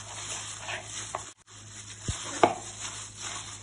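A hand in a thin plastic glove mixes raw chicken pieces in a wet marinade in a plastic bowl, making squishing and glove crinkling. There is a brief break about one and a half seconds in.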